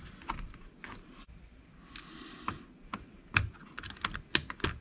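Small plastic parts of a Latrax Teton RC car's rear suspension clicking and tapping as the arms, hinge pin and spacer are fitted by hand: scattered light clicks, with a few sharper ones in the last second and a half.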